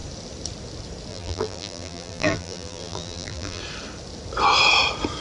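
A person drinking from a tall metal can: quiet sips, a sharp click about two and a half seconds in, and a short breathy exhale near the end.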